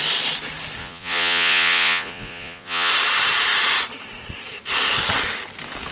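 An inflatable sleeping pad being blown up by mouth: four long breaths blown hard into its valve, each about a second, with quieter breaths in between.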